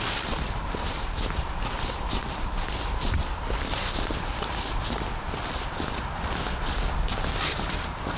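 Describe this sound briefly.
Footsteps of a person walking at a steady pace on paving stones, with a low steady background rumble.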